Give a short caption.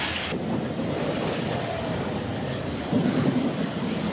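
Steel roller coaster trains rumbling along the track close by.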